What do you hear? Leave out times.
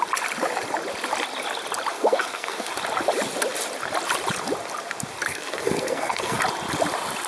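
Double-bladed kayak paddle dipping and pulling through calm water, with irregular splashes and drips off the blades.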